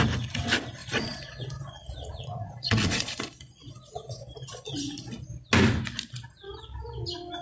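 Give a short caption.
A knife and metal tongs knocking and scraping on a plastic cutting board while cutting cooked chicken, with three sharp knocks.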